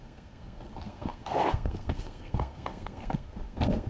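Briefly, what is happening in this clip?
A rat terrier tossing and chewing a paper tube on a couch.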